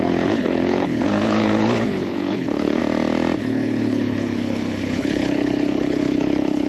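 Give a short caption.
Single-cylinder off-road engine accelerating through the gears.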